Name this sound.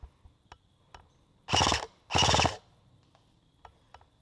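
airsoft rifle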